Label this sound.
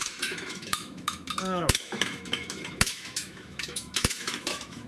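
BB pistol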